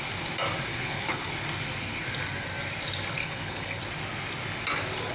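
Puris deep-frying in hot oil in a steel kadhai, a steady sizzle, with two sharp clinks of the perforated steel slotted spoon against the pan: one about half a second in and one near the end.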